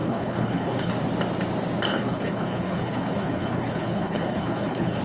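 Scattered sharp clicks and taps of a screwdriver working the plastic push-pins of a stock Intel CPU cooler to release them, the loudest about one and a half seconds in, over a steady low hum.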